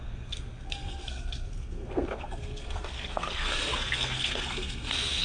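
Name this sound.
water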